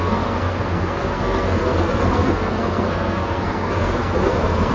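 Steady mechanical hum and rushing noise, unchanging throughout, from a machine running in the workshop.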